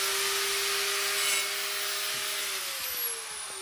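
Angle grinder running at full speed with a high whine and a loud rushing noise, then switched off and spinning down, its whine falling from about two seconds in.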